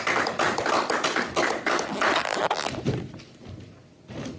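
Scattered hand clapping from a few people that stops about three seconds in, followed by a few soft footsteps on the stage riser.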